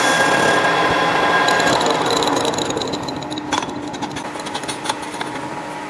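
Metal lathe running steadily, then switched off and spinning down about two seconds in. A few light clicks and knocks follow.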